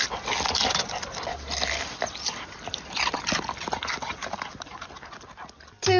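Dog nosing and digging in loose soil: scattered scratching and snuffling sounds that fade away over several seconds. Near the end a sudden loud pitched call, falling in pitch, cuts in.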